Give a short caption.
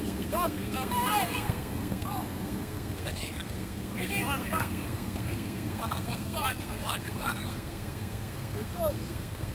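Distant shouts and calls of soccer players on an open field, coming in short scattered bursts, over a steady low rumble.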